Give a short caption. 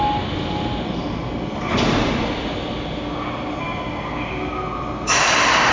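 The sliding doors of a Y500 series commuter train closing at the platform before departure.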